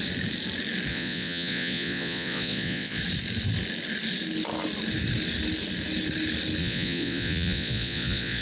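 Steady high chorus of crickets chirping, with a few sharp clicks between about two and a half and four and a half seconds in.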